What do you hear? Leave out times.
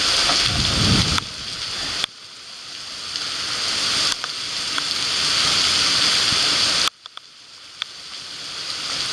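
Heavy rain pouring down, a dense, steady hiss.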